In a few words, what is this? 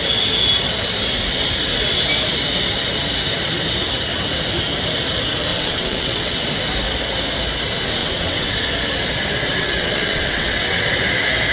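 model locomotive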